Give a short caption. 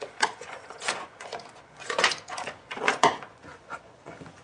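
Irregular clicks, taps and rattles of plastic and metal being handled at a car's fuse and relay box.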